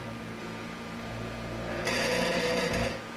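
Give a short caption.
Small stepper motors of a scanning club light driving its mirrors.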